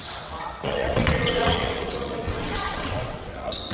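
Live sound of a pickup basketball game on an indoor hardwood court: a ball bouncing, short high squeaks from sneakers, and players' voices, echoing in the large gym. The sound changes abruptly about a second in, where the footage cuts to another angle.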